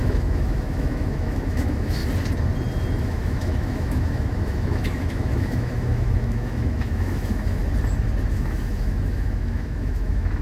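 MAZ-216 city bus driving along a street, heard from inside the cabin: a steady low engine and drivetrain rumble mixed with road noise.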